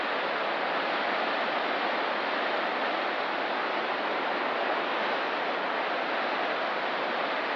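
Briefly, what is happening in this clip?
Ocean surf: a steady, even rushing wash of the sea, with no separate wave breaks standing out.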